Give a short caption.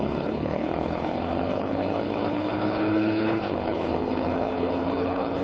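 Vintage racing motorcycle's engine heard from on board at racing speed.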